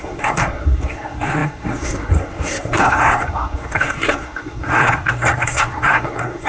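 Handling noise as an amplifier board with its finned aluminium heat sink is lifted out of its metal chassis: irregular rubbing, scraping and light knocks. A faint low hum comes in about five seconds in.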